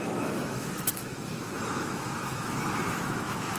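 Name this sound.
airplane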